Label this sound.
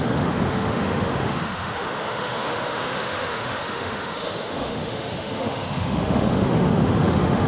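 ocean waves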